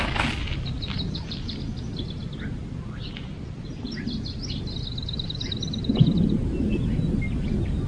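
Small birds calling faintly: scattered short chirps and a rapid trill about five and a half seconds in, over a low rumble of outdoor noise. A brief rush of noise comes just under half a second in.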